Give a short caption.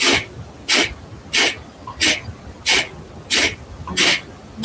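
Kapalabhati breathing.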